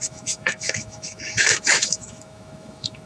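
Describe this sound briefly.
Cardboard trading card being slid into a rigid plastic top loader: a run of short scraping rubs and clicks.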